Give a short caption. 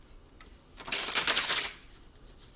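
A deck of tarot cards being shuffled: a few light card clicks.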